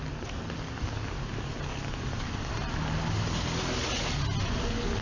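A motor vehicle passing on a wet road, its tyre hiss growing louder to a peak about three-quarters of the way through, over a low engine hum.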